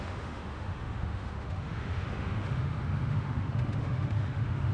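Strong Santa Ana wind gusting through a pine tree, a steady rush through the needles with heavy low wind buffeting on the microphone that grows stronger about halfway through.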